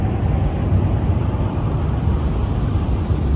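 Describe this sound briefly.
Downtown street traffic.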